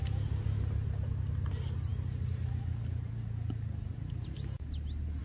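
A handful of short, high bird chirps every second or two, with a brief rising call near the end, over a steady low rumble.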